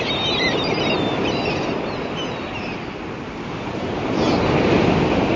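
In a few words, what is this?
surf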